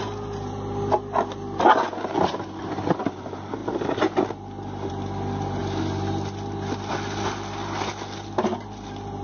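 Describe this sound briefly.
John Deere mini excavator's diesel engine running steadily while its bucket churns wet concrete mix in a wooden mixing bin. Irregular knocks and scrapes come in clusters as the bucket grinds through the mix and strikes the timber sides.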